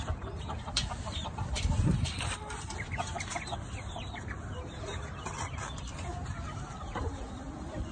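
Backyard chickens clucking, many short scattered calls.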